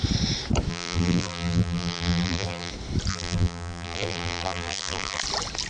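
Sea water sloshing around a kayak, with wind buffeting the camera microphone, and scattered sharp splashes and knocks as a line is hand-hauled. There is a quick cluster of splashes about four and a half seconds in, as a fish is brought thrashing to the surface.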